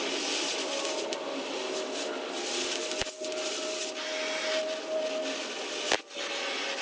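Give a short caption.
Oxy-fuel cutting torch cutting through the thick steel of a dozer push arm: a steady hiss of the cutting jet, with a few sharp pops.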